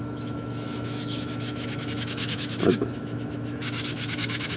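A wren scolding in alarm at a nearby snake: long runs of rapid, high-pitched chattering, with a short break about three seconds in.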